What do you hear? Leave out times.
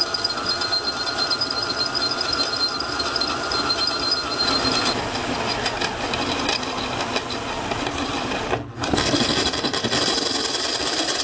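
Power drill running under load as a twist bit bores pilot holes through a stainless steel spreader plate, a steady motor whine.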